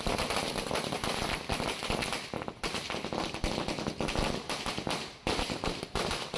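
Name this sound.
firecracker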